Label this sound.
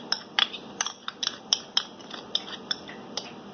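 teaspoon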